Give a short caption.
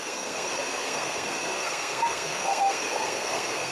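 Steady rush of a large river with two constant high tones over it, broken by a few short, sharp chirps.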